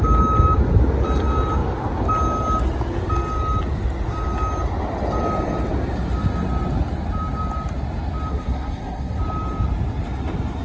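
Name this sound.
reversing alarm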